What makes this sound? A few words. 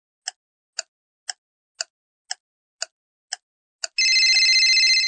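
phone ringing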